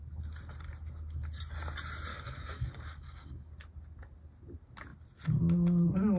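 Fingers handling an HO-scale model locomotive's plastic chassis and turning its wheels and trucks by hand: faint scratching and small clicks of plastic and gears. Near the end there is a short hummed vocal sound.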